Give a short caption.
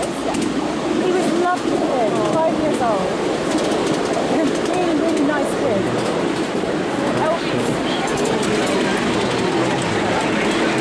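Steady running noise of a miniature railway train ride behind a miniature steam locomotive, with people's voices mixed in.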